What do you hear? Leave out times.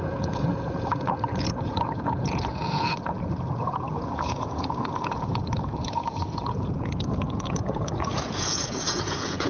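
Water churning and splashing under a continuous low rumble as a tiger shark thrashes at the surface attacking a turtle.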